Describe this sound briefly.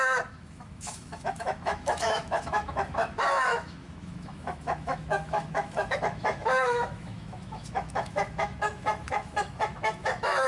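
A bird cackling over and over.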